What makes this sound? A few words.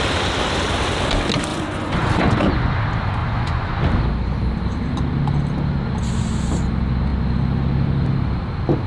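traffic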